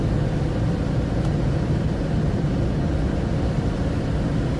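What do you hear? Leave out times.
Steady low rumble of a car's engine and tyres, heard from inside the cabin as it drives along a wet road.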